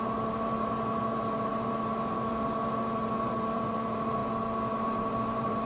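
Steady hum of a ventilation fan in a small bathroom, with a constant whining tone over an even rush of air.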